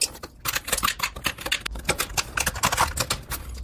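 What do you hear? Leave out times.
A small chisel blade scraping and picking crumbly rotten wood and debris out of a crack in an old zelkova slab.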